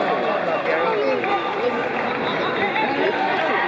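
Football stadium crowd chatter: several voices talking and calling out at once, none clearly heard.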